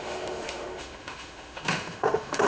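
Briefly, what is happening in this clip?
A plastic ride-on toy car knocked about on a hardwood floor by toddlers: a handful of scattered sharp knocks and taps.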